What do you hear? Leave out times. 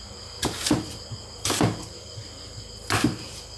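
A kitchen knife cutting a green apple on a thick wooden chopping block: sharp, irregularly spaced knocks of the blade striking the wood, about a dozen over the stretch. A faint steady high tone runs underneath.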